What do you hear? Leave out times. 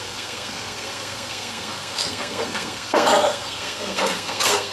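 Dishes, plates and pots clinking and clattering as they are handled, in irregular clusters.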